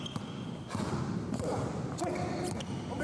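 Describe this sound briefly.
Basketball being dribbled on a hardwood gym floor: a string of sharp bounces at irregular spacing, with voices in the background.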